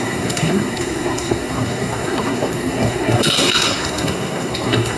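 A metal spoon stirring and clinking in a stainless steel pot of simmering beans, with a louder burst of metal clinks about three and a half seconds in, over a faint steady sizzle of oil in a frying pan.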